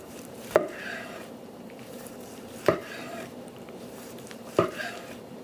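A long slicing knife cutting slices from a smoked flat iron steak, knocking on the wooden cutting board three times about two seconds apart, each knock followed by a brief scrape as the blade finishes the cut.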